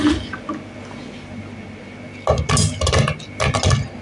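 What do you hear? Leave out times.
Diced apple pieces dropped by hand into a stainless steel saucepan, landing on the fruit already in it and against the metal in a few short clusters of soft knocks and clicks.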